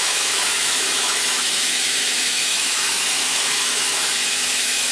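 Belt grinder running with a steel knife blade held to its abrasive belt, heard as a faint, steady hiss.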